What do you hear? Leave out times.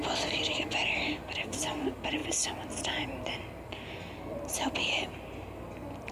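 A person whispering in short phrases with brief pauses between them.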